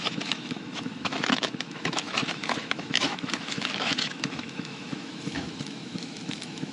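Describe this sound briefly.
Aluminium foil crinkling and crackling as a foil-wrapped package is unwrapped by hand.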